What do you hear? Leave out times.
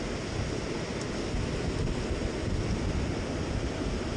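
Ocean surf washing in along a rocky shore.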